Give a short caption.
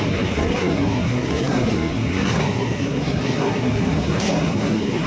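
Freight train wagons rolling past on the track.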